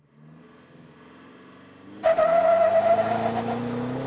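Tuned 3.0-litre four-cylinder turbo diesel of a Holden Colorado ute, heard through its aftermarket exhaust: quiet low running at first, then suddenly much louder about two seconds in as it accelerates hard, the engine pitch slowly climbing under a steady high whine.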